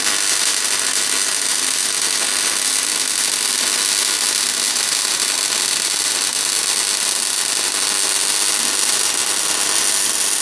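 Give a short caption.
MIG welding arc on a steel frame, crackling steadily.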